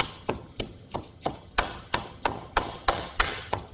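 Spatula chopping raw ground sausage and onion in a stainless steel skillet, its edge knocking against the pan bottom in a steady run of taps about three times a second.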